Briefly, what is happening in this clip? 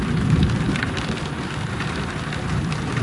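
Light rain falling on a car's roof and windows, heard from inside the car as a steady hiss with scattered drop ticks.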